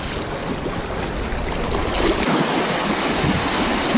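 Creek water rushing and splashing through a shallow rapid around a kayak, a steady white-water noise.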